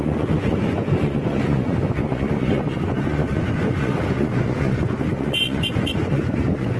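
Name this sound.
vehicle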